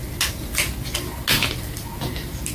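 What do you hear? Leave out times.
Hands handling and prying at a plastic L.O.L. Surprise ball and its wrapping.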